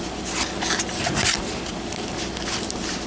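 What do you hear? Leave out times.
Hockey trading cards being handled by cotton-gloved hands: faint sliding and rustling.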